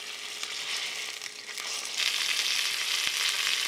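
Raw chicken breasts sizzling in hot olive oil in a stainless steel skillet: a steady frying hiss that grows louder about two seconds in.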